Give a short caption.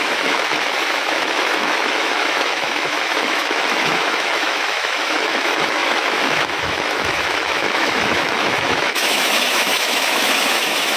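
Heavy rain pouring down steadily.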